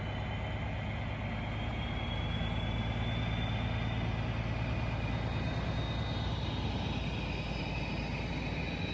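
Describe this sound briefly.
DB Class 218 diesel-hydraulic locomotive hauling an Intercity train past under power.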